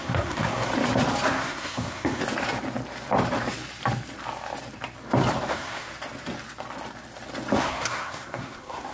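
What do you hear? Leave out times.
Wooden spatula stirring and folding rice through stew in a nonstick pan: soft scraping of rice, with repeated sharp knocks of the spatula against the pan.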